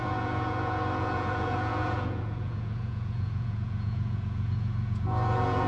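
Diesel freight locomotive's multi-chime air horn blowing for a grade crossing as the train approaches, growing louder. The horn breaks off about two seconds in and sounds again near the end, with a steady low engine rumble underneath.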